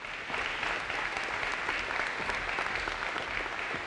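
An audience applauding: many hands clapping together in a dense, steady patter that swells up within the first half second.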